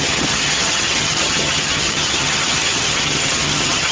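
Low, steady sizzling hiss from a pan on the gas stove.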